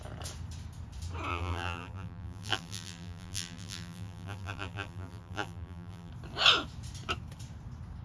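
Blue-and-gold and red macaws making low, raspy growling sounds: a drawn-out one about a second in and a louder, short one near the end. Sharp clicks and taps are scattered between the calls.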